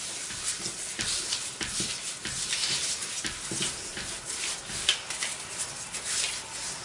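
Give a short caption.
Gloved hands kneading dough on a counter: soft rubbing and light taps.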